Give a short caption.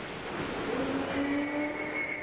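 Merseyrail Class 507 electric train at an underground platform.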